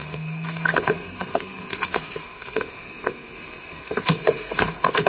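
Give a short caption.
Plastic glove-box trim piece of a 2008 Toyota Highlander being handled and pressed into place: a scatter of irregular clicks and light knocks.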